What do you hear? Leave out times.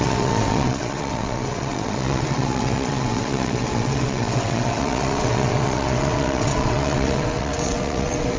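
White 145 tractor's diesel engine running steadily while driving, heard from inside the cab, with a steady whine over its low drone.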